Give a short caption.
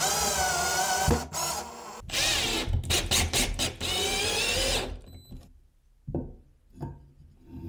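Electric drill boring into a wooden block.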